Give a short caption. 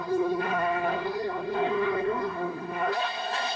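Church bells ringing, with several bells struck in turn and each strike leaving a long ringing tone.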